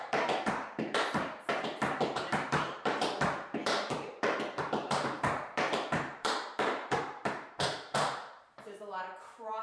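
Metal taps on tap shoes striking a wooden tap board in quick, uneven strings of clicks: a riff sequence with a crossed front-back and heel drops, danced as a demonstration. The tapping stops shortly before the end.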